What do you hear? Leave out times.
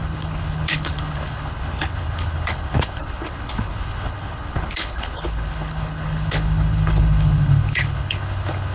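Small hand cutters snipping at a craft ornament.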